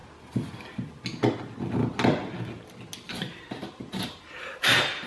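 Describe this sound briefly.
Hands working with a scrap of plasterboard and hand tools at a wall.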